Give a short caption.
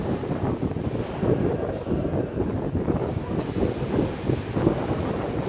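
Ocean surf washing onto a beach, with wind buffeting the microphone.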